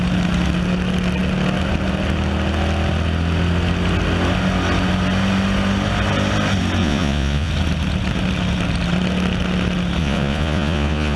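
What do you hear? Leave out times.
Stock car engine running hard at racing speed, heard from a camera mounted on the car, with other race cars close by. The engine note eases off and picks up again a few times as the car goes through the turns.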